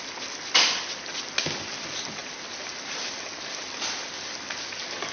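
Tomato sauce simmering in a hot skillet, a steady light sizzle and bubbling. A sharp click comes a little under a second in, with fainter ones about two and four seconds in.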